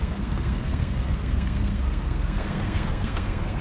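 Wind buffeting the microphone: a steady, uneven low rumble with a hiss above it.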